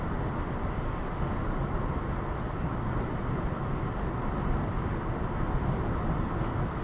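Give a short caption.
Steady road noise inside a car cruising at about 65 mph on the highway: tyre and engine noise at an even level throughout.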